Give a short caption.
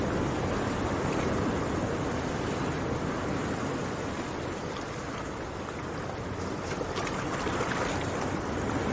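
Sea waves breaking and washing up on a sandy beach.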